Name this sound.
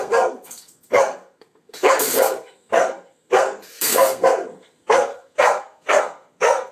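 dog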